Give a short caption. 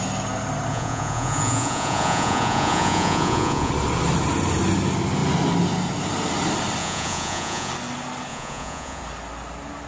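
Fire trucks responding under sirens.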